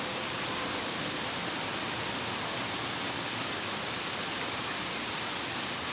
From the center of downtown Detroit comes a recording of the large Campus Martius "Woodward Fountain". I recorded this on a muggy late June evening in 2014 on a Tascam DR-07. You can hear variations in how the water is being shot into the air and falling back and then over the edge, as well as some nice urban ambiance.
Detroit, MI, USA, 22 June 2014, ~21:00